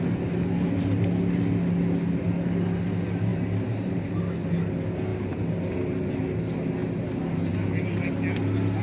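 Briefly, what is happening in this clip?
Outdoor waterfront ambience: a steady low mechanical hum under indistinct background voices of people talking.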